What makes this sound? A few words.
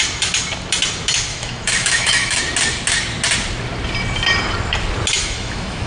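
winch ratchet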